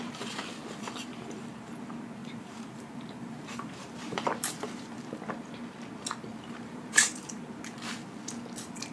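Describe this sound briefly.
Close-miked eating sounds: chewing with small wet clicks, and a sip through a straw, over a faint steady hum.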